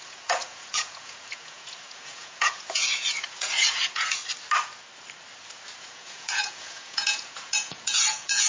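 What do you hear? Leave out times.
A spoon stirring seasonings into cooled soy sauce in a small nonstick frying pan, making irregular clinks and scrapes against the pan. The clinks come in clusters.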